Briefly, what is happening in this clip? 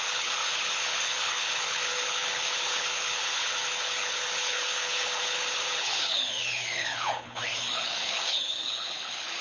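Handheld electric power tool cutting wood, its motor running with a steady high whine.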